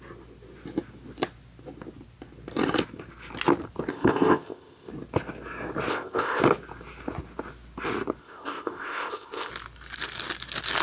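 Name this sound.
packaging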